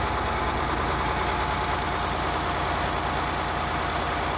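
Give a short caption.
An engine runs steadily.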